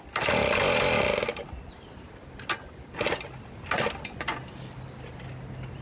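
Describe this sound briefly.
1977 Yamaha GT80's single-cylinder two-stroke engine sputtering.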